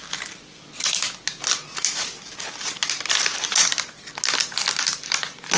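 Plastic packaging of a piston ring set crinkling in irregular bursts as gloved hands handle the packet.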